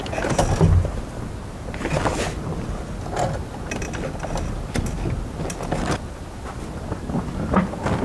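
Irregular knocks and scrapes of a rusty metal frame being handled on plastic sheeting, with the sharpest knock about half a second in and another near the end.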